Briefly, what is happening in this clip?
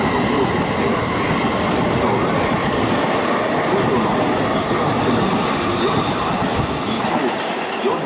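JR Joban Line commuter electric train running out along the platform and picking up speed. Its motors give a slowly rising whine over loud rolling wheel noise, with a few clacks over rail joints and some wheel squeal.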